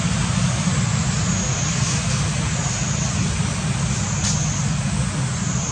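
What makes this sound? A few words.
cicadas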